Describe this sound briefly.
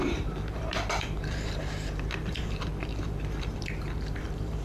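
Close-miked eating sounds of rice and curry eaten by hand: wet chewing, lip smacks and sharp mouth clicks, with fingers working the food on a steel plate. The clicks come scattered.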